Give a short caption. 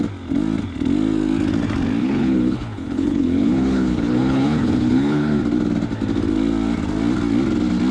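2019 KTM 250 XC's single-cylinder two-stroke engine revving up and down again and again, its pitch rising and falling with the throttle, with a few brief drops when the throttle is shut.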